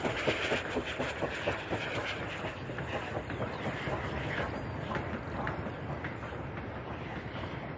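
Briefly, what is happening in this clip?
Steam train running at speed, with a fast, regular beat of wheels and rail.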